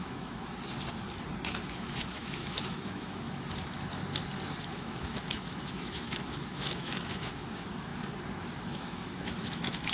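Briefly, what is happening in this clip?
Folded paper origami units rustling and clicking as they are handled and pushed into a 3D modular origami model: an uneven run of small crisp ticks and scrapes over a low steady hum.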